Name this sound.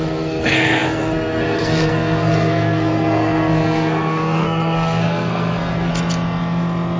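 motorboat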